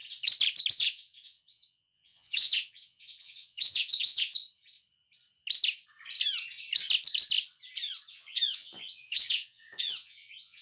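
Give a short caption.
Bar-winged prinia (ciblek) singing.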